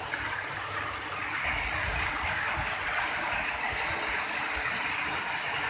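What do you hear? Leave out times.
Steady rush of water from a rocky stream and a small waterfall, running and splashing over stones.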